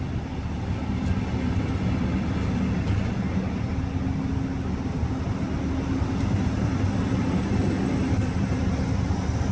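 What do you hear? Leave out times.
Departing regional train: red double-deck coaches roll past with a steady noise of wheels on rails.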